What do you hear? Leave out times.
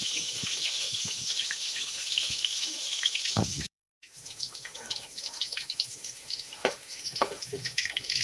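Chicken pieces deep-frying in hot oil in an aluminium kadai: a steady, bright sizzle with a few sharp pops and clicks.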